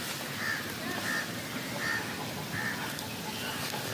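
Waterfowl calling: a handful of short calls, spaced under a second apart, over a steady background hiss.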